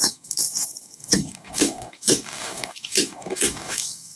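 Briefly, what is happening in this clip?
Fluffy slime being kneaded and pressed by hand: irregular bunches of sharp crackles and pops as air trapped in the slime bursts, with a couple of short quiet pauses.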